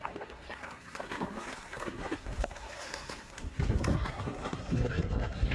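Water splashing and sloshing beside the boat as a hooked redfish is brought alongside. Wind starts rumbling on the microphone about four seconds in.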